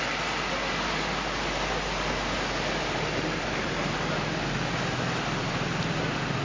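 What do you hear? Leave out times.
Truck engine running steadily as the truck drives through deep floodwater, over a constant rush of churned, running water.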